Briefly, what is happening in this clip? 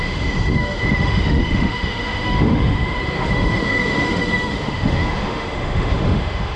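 NMBS/SNCB AM08 (Siemens Desiro) electric multiple unit accelerating past.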